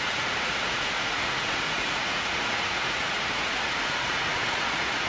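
Steady cockpit noise of an Aero L-39 Albatross in flight, its single turbofan engine and the airflow over the airframe heard as an even, constant hiss.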